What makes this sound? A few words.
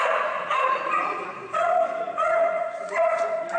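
dog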